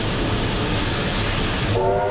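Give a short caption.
Steam locomotive 3801 running slowly, a steady rumble and hiss from the cab.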